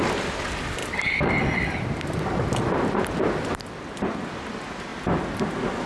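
Aerial fireworks display: shells bursting with a string of deep bangs over a continuous crackle. There is a short high whistle about a second in.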